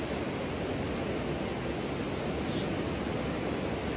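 Steady wash of ocean surf and wind on a beach, an even rushing noise with no distinct events.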